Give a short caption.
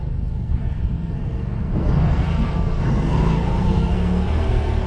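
Side-by-side UTV engine revving under load as it climbs a steep slickrock ledge.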